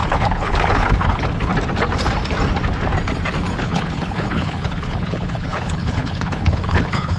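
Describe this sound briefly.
Hooves of a mule team and horses clopping on a dirt road, with the rattle of passing wooden-wheeled wagons and carriages.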